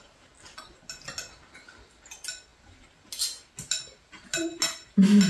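Chopsticks and spoons clicking and clinking against ceramic bowls during a meal, in scattered light taps, with a short voice sound near the end.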